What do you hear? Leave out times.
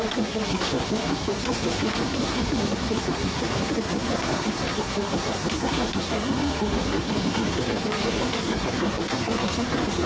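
Narrow-gauge steam locomotive pulling a train away.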